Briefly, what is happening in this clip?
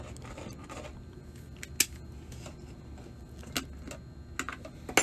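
Workbench handling sounds: faint pen scratching as hole positions are marked through a metal label plate onto a switch panel, a couple of dull bumps and scattered light clicks.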